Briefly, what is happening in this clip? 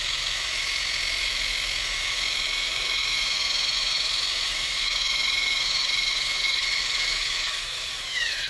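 Cordless drill spinning a foam polishing pad on the clear plastic lens of a gauge cluster.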